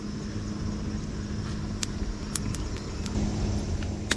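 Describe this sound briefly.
Wood fire crackling in a camp fire pit, with scattered sharp pops at irregular intervals over a steady low rumble and a faint constant hum.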